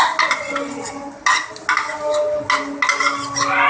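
Metal ladle knocking and scraping against a steel pot and bowl in sharp, irregular clicks as diced carrots are tipped into onions frying in oil, with a light sizzle underneath.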